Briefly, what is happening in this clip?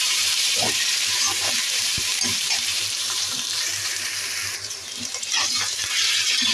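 Shredded cabbage frying in hot oil in a wok-style pan.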